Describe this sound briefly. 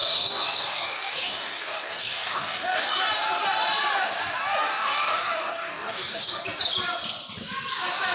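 Game sounds of a basketball game in a large echoing gym: a basketball bouncing on the hardwood court and players' feet on the floor, with indistinct voices of players and spectators calling out.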